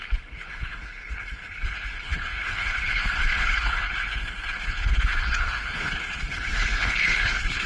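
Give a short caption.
Skis sliding and scraping over groomed snow in a continuous hiss, with wind buffeting the microphone in a low rumble.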